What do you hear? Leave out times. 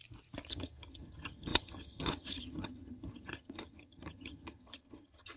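Close-miked chewing of a person eating spicy soup-style chicken feet and steamed egg: dense wet, crunchy mouth clicks.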